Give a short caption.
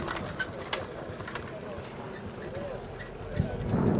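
A harness-racing trotter pulling a two-wheeled sulky passing close by on grass.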